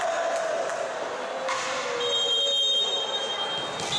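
Sports-hall crowd noise during a volleyball match: a long wavering, drawn-out tone from the spectators, a single sharp smack a little under two seconds in, then a steady shrill whistle-like tone for about a second and a half.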